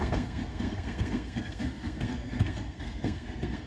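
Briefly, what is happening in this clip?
Heritage passenger coaches rolling past at close range, their wheels clicking in a steady rhythm over the rail joints over a heavy rumble.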